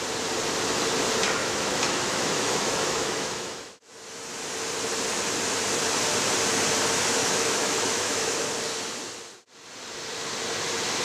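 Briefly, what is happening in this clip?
Steady machine noise from tile-processing machinery, with a constant hum running under a broad rushing noise.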